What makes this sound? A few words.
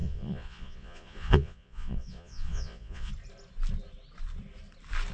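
wind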